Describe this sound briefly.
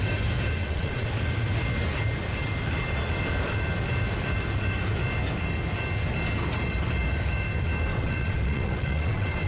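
Double-stack container train's well cars rolling past: a steady rumble of steel wheels on rail, with a thin, high wheel squeal ringing over it.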